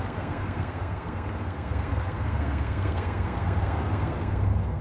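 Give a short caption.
Car engine rumbling low as the sedan rolls up and stops at the curb.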